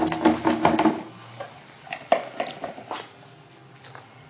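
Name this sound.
plastic basin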